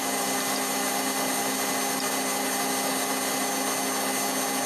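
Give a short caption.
KitchenAid stand mixer running steadily, its motor humming as the beater turns through cake batter in a glass bowl.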